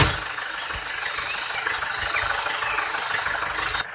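A steady, high-pitched drone of insects in the forest, with a single short click soon after the start.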